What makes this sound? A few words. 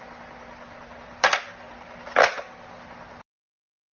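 click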